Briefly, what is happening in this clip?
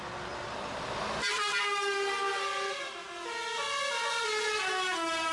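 Tow trucks passing in a convoy, sounding their horns.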